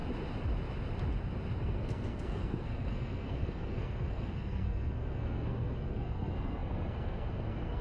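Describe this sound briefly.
Loud, steady rush of splashing water, as a Jeep drives through a flooded trail.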